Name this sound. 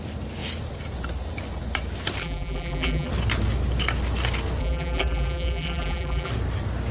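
insects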